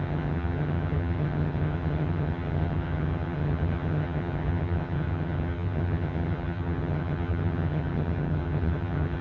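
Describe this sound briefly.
Steady flight-deck noise of an Embraer Phenom 300 twin-turbofan jet climbing at climb power: a constant rush of airflow and engine noise, strongest at the low end, with a thin steady whine above it.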